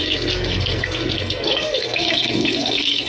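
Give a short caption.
Hot cooking oil sizzling and crackling in a pan as pieces of bitter melon are set into it, with a low steady hum underneath.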